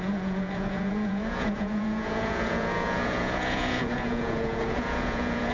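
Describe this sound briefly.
Peugeot 206 Group A rally car engine at full attack, heard from inside the cabin: the revs climb hard and drop sharply at each gear change, dipping lower several times under braking for corners, over steady tyre and road noise.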